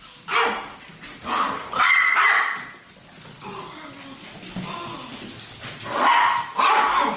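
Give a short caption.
Small dogs barking and yipping in repeated bouts.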